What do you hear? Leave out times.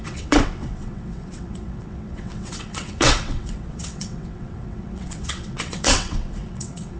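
Trading cards being handled at a desk.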